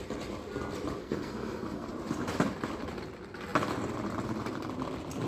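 Leafy branches of a small tree rustling and shaking as they are pulled by hand, with two sharp snaps of stems or twigs. The rustling stops abruptly near the end.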